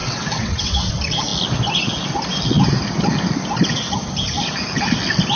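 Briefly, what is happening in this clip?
Asian elephants feeding in grass and brush: steady rustling and crackling of vegetation.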